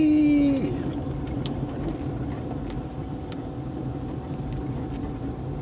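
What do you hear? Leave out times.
A car driving down a parking-garage ramp, heard from inside the cabin as a steady low engine and road hum.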